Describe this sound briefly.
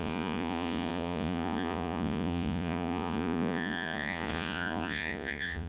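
A Ford Mustang's V8 engine revving up and down several times as it pulls away, with tyres squealing. After a cut, a long bending tyre squeal.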